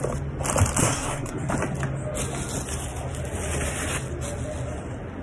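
Bubble wrap around a microphone rustling and crinkling as it is handled, with a few light knocks. It fades down about three and a half seconds in.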